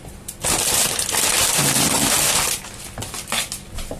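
Head of iceberg lettuce and its plastic wrapping being handled, a crinkling and rustling for about two seconds that then dies down.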